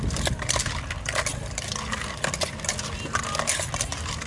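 Rapid, irregular clicking and clattering of food-prep utensils as yam salads are made, over a low rumble and background voices.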